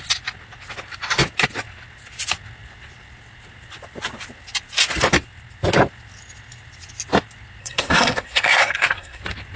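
Metal telescope tripod legs and their small bolt hardware being handled and fitted to the mount head: scattered clinks and knocks of metal parts, with a few louder clatters around the middle and again near the end.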